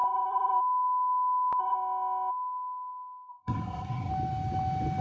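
Steady high-pitched test-tone beep of a colour-bar countdown card, held about three and a half seconds with one click partway, fading out at the end. It then cuts abruptly to outdoor noise with a steady, lower tone running through it.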